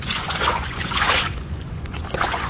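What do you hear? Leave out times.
Bare feet splashing and sloshing through shallow muddy water, one irregular splash after another with each step.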